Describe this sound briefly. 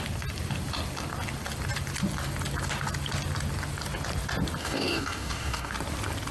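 Sheep bleating softly.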